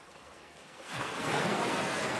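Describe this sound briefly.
Small ocean waves breaking and washing up on a sandy beach, the surf swelling and falling away with each wave.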